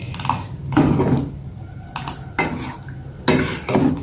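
A ladle stirring thick black rice porridge in a stainless steel pot, with a few faint scrapes and knocks of the ladle against the pot.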